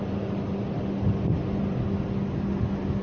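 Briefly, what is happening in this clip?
Steady mechanical hum holding one low tone.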